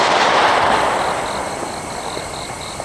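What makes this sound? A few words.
Roman candle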